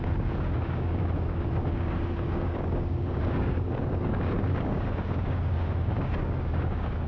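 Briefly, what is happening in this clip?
BMW K1200R Sport's inline-four engine running steadily while the motorcycle is ridden, mixed with constant wind rush on the microphone.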